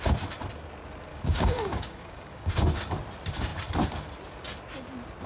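Thumps of children landing on a trampoline mat: four irregular impacts roughly a second apart, the loudest about two and a half seconds in.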